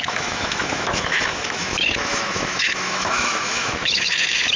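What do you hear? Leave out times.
Burning truck fire crackling and popping, with many sharp snaps over a steady rushing noise and stretches of a higher, wavering hiss.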